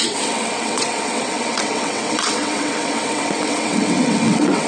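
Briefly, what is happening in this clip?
Cardboard box and plastic insert being handled, with small clicks, taps and rustles as the Mi Band 2 tracker capsule is worked out of its packaging.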